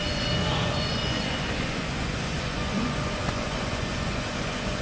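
Steady workshop machinery noise: a continuous hum and hiss, with a faint high whine in the first second or two and one small click about three and a half seconds in.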